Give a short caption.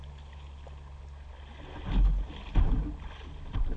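Steady low hum of a boat motor.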